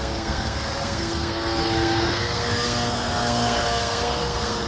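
Radio-controlled model airplanes flying overhead: their motors and propellers make a steady drone of several tones that shift slowly in pitch as the planes move about.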